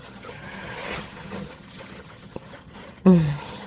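Plastic bag rustling and crinkling as it is handled and opened, with a short vocal sound about three seconds in.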